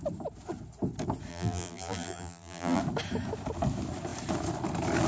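Rigid plastic kiddie pool scraping, rustling and bumping over grass and dead leaves as a dog underneath pushes it along.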